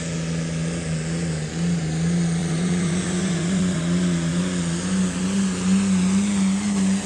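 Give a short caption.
Turbocharged diesel engine of a Ford TW-10 hot farm pulling tractor building RPM at the line, its pulsing note slowly rising in pitch.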